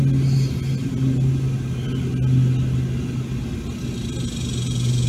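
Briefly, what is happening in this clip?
Outdoor background rumble.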